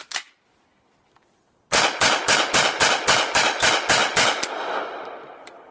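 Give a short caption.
A few clicks as the 9mm Chiappa M1-9 carbine is loaded.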